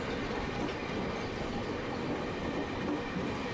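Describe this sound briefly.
JR East E231 series electric train running past slowly on the rails, a steady rumble and clatter of wheels over the track.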